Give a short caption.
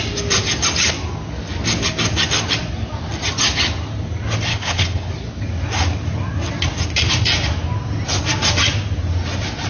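Size 16 magnet wire being drawn through and around a toroidal transformer core while winding on extra secondary turns.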